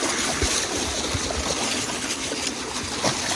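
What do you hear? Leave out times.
A small rocky brook running and trickling steadily over stones, with German shepherds splashing as they wade and leap through the water.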